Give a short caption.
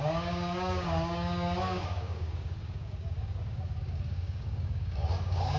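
A small engine running and revving, its pitch climbing in steps, dropping back and climbing again several times, over a steady low drone.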